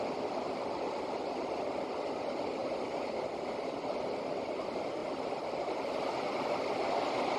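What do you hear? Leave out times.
Singapore MRT train running, heard from inside the carriage.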